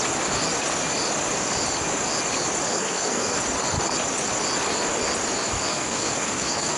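Insects chirping in a grassy field: a steady high trill with a regular chirp about twice a second. A few soft footsteps in the grass near the end.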